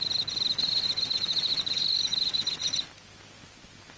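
Crickets chirping: a rapid, steady pulsing trill that cuts off suddenly about three seconds in.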